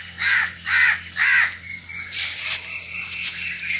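A crow cawing four times in quick succession, about two caws a second, the last caw the loudest.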